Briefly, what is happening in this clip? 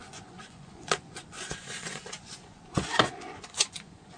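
Craft knife drawn along a steel ruler, slicing through glider foam in repeated slow strokes.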